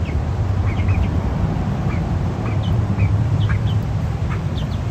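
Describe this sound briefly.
Backyard hens making short, soft clucks and chirps while they feed, scattered irregularly through the clip, over a steady low rumble.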